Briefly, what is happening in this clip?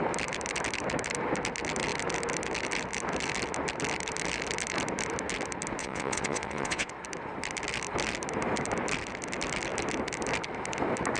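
Steady rush of wind and tyre-on-road noise on a racing bicycle moving at speed, with frequent short crackles of wind buffeting on the microphone.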